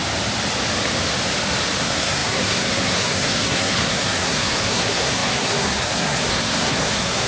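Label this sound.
waterfall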